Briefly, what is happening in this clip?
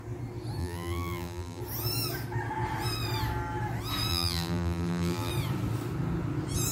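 Newborn kitten mewing.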